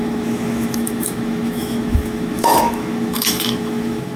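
Glass swing-top beer bottles being handled: one sharp clink about two-thirds of the way in, then a softer double click shortly after, over a steady low hum.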